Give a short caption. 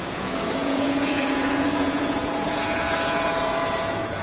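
SG2540T-3S CNC router running as it machines a wooden pattern: a steady high whine in several pitches.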